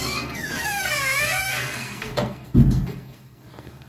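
A door squeaking on its hinges as it swings open, in wavering squeals that dip and rise, followed by a single thump a little under three seconds in.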